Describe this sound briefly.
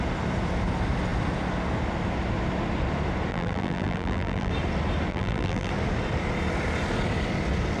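Steady ride noise on a motorcycle moving through city traffic: the bike's engine, wind and the surrounding cars, rickshaws and motorcycles.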